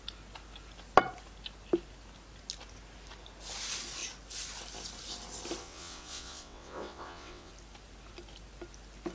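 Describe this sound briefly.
A person chewing a tough piece of cow leg, with scattered wet mouth clicks and smacks.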